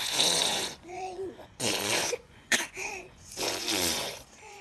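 Baby blowing raspberries through food-smeared lips: three sputters, each under a second long, with short vocal sounds between them.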